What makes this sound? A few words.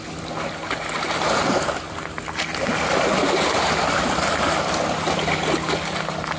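waves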